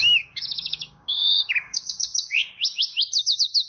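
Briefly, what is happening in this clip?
Small songbirds of several kinds chirping, trilling and whistling in quick succession, the calls overlapping and following one another without pause: a bird-lure call recording for small birds.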